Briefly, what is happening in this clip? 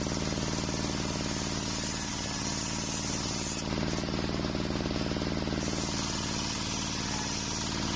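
Large circular saw blade of a homemade sawmill bench running steadily while ripping waru wood planks.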